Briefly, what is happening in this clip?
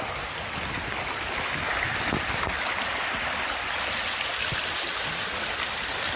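Small river running over shallow rippling water: a steady rushing of water.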